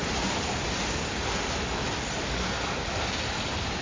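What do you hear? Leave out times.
Norfolk Southern freight train's covered hopper cars rolling past: a loud, steady rumble of steel wheels on the rails.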